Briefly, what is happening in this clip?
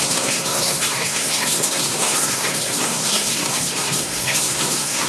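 Puppy lapping milk from a plastic bowl: a steady, rapid run of wet lapping clicks.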